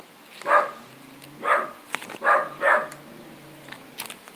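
A dog barking: four short barks, the last two close together.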